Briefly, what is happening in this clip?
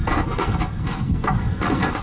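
Plastic fuel cap being screwed onto the petrol tank of a walk-behind tractor: a run of short scraping clicks from the cap turning on the filler neck.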